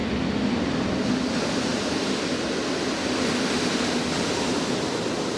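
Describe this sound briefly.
An EP07 electric locomotive and its passenger coaches pull into the platform.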